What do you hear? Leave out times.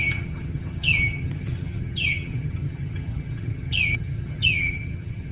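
A bird calling over and over.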